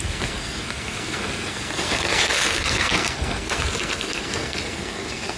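Brief rustling and crinkling about one and a half seconds in, lasting a second or so, followed by a few light clicks.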